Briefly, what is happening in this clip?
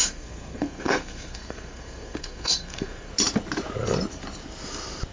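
Scattered sharp metallic clicks and taps, about ten at irregular intervals, as the cylinder-head nuts of a Peugeot 103 two-stroke moped engine are undone with an 11 mm socket and the nuts and washers are handled.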